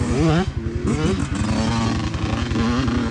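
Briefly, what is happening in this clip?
Youth dirt bike engines revving as several riders pass one after another, the pitch climbing and dropping over and over with throttle and gear changes.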